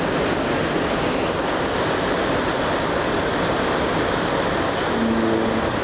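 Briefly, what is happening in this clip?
Steady rushing of churned sea in a ferry's wake, mixed with wind buffeting the microphone on the open deck.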